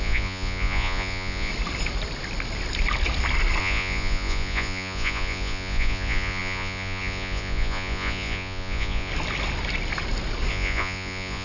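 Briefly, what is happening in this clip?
Kayak paddling: a double-bladed paddle dipping and pulling through calm river water, with splashes and drips that rise and fall with each stroke.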